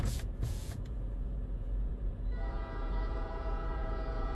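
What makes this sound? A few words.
train horn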